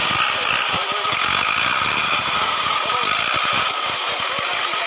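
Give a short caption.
Off-road 4x4's engine running: a steady, unbroken drone with a whine running through it.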